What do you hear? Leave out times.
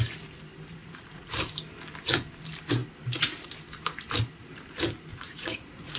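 Silver glitter slime with beads being kneaded, squeezed and pressed by hand: irregular wet squelches, sticky clicks and small pops.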